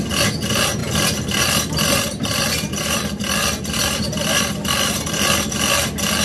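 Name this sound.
hand tool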